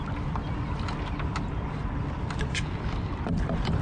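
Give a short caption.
Water lapping against a kayak hull under a steady low rush of wind on the microphone, with a few sharp knocks and taps scattered through.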